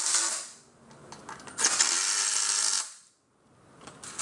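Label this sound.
cordless drill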